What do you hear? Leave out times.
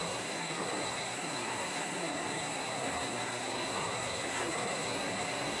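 Five motor-driven car wash brushes spinning: a steady whirring rush of nylon bristles through the air over a low electric motor hum, with a thin high-pitched whine.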